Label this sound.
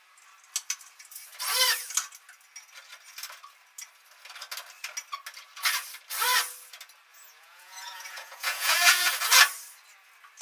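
drill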